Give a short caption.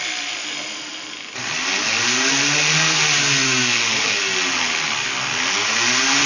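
A jeweller's rotary tool spinning a rubber polishing wheel, speeding up and slowing down again and again while a small metal piece is held against it.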